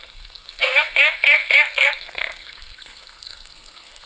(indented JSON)
{
  "title": "TaoMi 綠屋民宿, Nantou County - Frogs sound",
  "date": "2015-04-28 23:32:00",
  "description": "Frogs sound, walking around at the Hostel",
  "latitude": "23.94",
  "longitude": "120.92",
  "altitude": "503",
  "timezone": "Asia/Taipei"
}